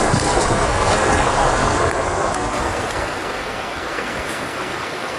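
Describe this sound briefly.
Moving water splashing and rushing, with wind buffeting the microphone.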